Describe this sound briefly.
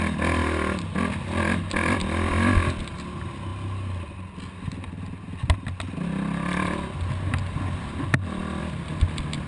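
Yamaha YFZ 450R quad's single-cylinder four-stroke engine revving up and easing off again and again as it is raced along a rough trail, with several sharp knocks and clatter from the machine over the bumps.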